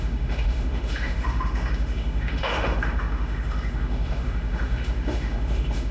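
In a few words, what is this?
water tap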